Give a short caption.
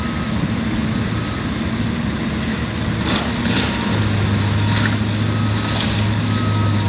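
Heavy diesel demolition machinery running, its low engine drone swelling and easing in spells. A backup alarm beeps faintly in runs, and a few sharp metal clanks and knocks break through.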